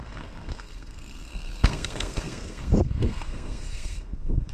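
Mountain bike rolling over a dirt trail: rough tyre noise and rattling of the bike, with a sharp knock about two seconds in and a heavy rumble a second later.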